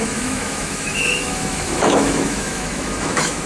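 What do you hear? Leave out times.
Hydraulic excavators running steadily while they dig and load soil.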